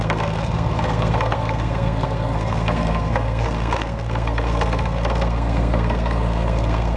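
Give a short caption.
Small off-road vehicle's engine running steadily as it drives along a rough dirt track, with rattling and crunching from the ride over the ground.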